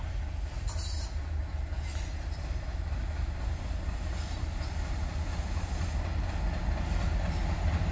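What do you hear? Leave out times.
A pair of Indian Railways diesel locomotives hauling an express train approaches, its low engine rumble growing steadily louder as it draws near.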